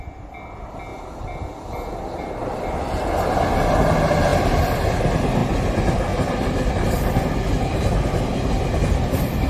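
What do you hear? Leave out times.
A long container freight train passes a level crossing.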